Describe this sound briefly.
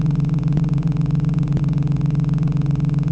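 A perfectly steady low hum with a ladder of overtones, unchanging in pitch and loudness, cut in and out abruptly.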